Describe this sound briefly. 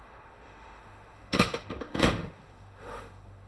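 Metal spoon tapping and scraping against a cut-glass bowl as chopped shrimp are spooned out.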